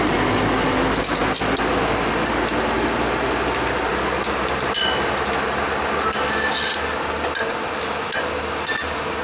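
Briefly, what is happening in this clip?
A road vehicle passes.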